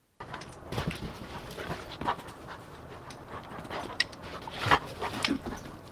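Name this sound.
dog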